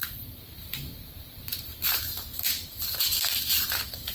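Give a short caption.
Small resin diamond-painting drills being gathered up off a tabletop.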